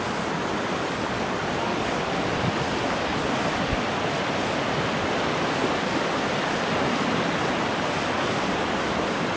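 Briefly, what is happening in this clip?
Shallow, fast river rushing over a stony bed close by: a steady rush of water that does not change through the whole stretch.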